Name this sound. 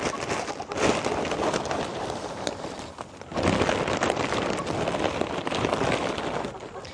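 rustling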